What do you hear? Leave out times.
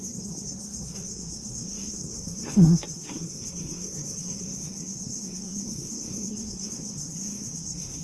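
A steady, high-pitched insect chorus trilling with a fast, even pulse.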